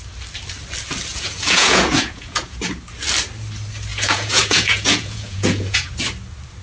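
A sport motorcycle pushed forward by hand and stopped hard on the front brake, its front fork compressing: a loud, short scuffing thud about one and a half seconds in, then a run of lighter knocks and clicks. The forks are being pumped to force old oil and dirt out past a leaking fork seal that has just been cleaned with a Seal Mate.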